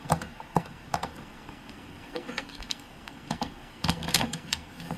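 Hard plastic clicks and taps from a Play-Doh ice-cream toy's sprinkle maker being handled, as its top piece is fitted onto the cylinder. Irregular single clicks, with a quick cluster of them about four seconds in.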